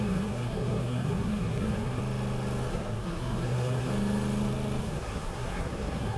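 Yamaha MT-10's crossplane inline-four engine running through an Akrapovic exhaust under a light, steady throttle while riding; the engine note changes about five seconds in.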